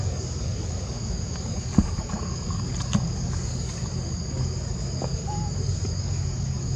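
Insects droning steadily at two high pitches in the forest, with a couple of sharp clicks about two and three seconds in.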